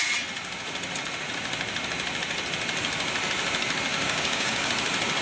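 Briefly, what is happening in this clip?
Cameron Quick Rip rip-saw line running steadily: a dense, even machine noise of the saw and its feed conveyor.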